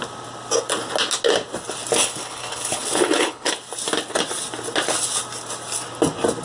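Plastic measuring spoon scooping and scraping dried onion flakes in a spice jar: irregular clicks, taps and rustling scrapes. Near the end comes the rasp of the jar's plastic lid being screwed back on.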